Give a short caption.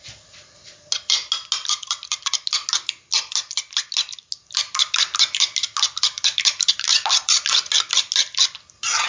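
Eggs being beaten with a metal spoon in a ceramic bowl.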